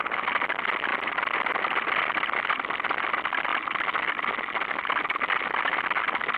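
Mountain bike rolling over a loose gravel track: a steady crunch of tyres on stones mixed with the bike's rattle.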